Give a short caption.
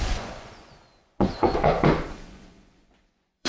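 A quick run of about four knocks on a front door, heard from inside the house. Before the knocks, steady outdoor wind noise fades away.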